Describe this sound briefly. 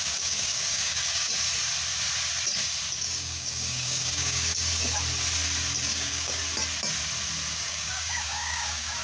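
A steel spatula stirring and scraping vegetables and fish around a metal kadai, over a steady sizzle of frying, with scattered clinks of the spatula against the pan.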